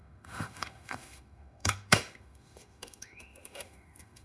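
Hands handling a washer fluid jug and the washer reservoir cap: a few plastic clicks and knocks, the two loudest close together about two seconds in, then lighter ticks.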